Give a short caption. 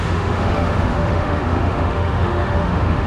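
Water draining from an isolated condenser water line, pouring in a steady stream into a plastic bucket, over the steady low hum of condenser water pumps still running.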